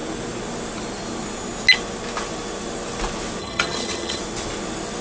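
A few light clicks and taps from utensils being handled over a mixing bowl, with one sharp, short ringing clink about one and a half seconds in.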